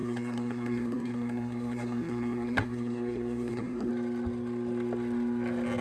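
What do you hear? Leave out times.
Orfeld slow masticating juicer running with a steady motor hum.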